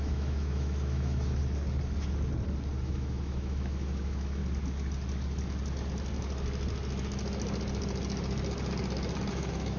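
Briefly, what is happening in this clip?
Small river boat's engine running steadily under way, a constant low drone.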